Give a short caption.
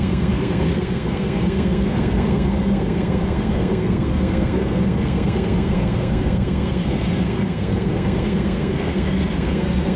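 Loaded tank cars of a long oil train rolling steadily past, with the continuous rumble and clatter of wheels on the rails.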